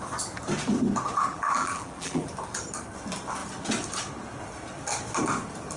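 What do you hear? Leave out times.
Month-old puppies knocking and pushing small bowls and plastic cups about on a concrete floor.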